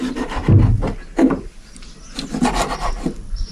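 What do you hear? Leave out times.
Fishing gear being handled and knocked about in a boat: irregular rubbing and scraping with a few dull thumps.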